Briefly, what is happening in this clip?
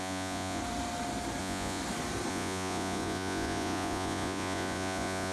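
EUROVAC 20 hp central vacuum dust collection system running, a loud steady rush of air and blower noise.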